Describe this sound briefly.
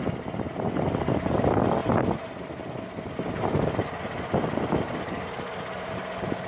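GMC Sierra's 5.3-liter V8 idling steadily, heard close up in the open engine bay, with a faint steady high tone over the idle.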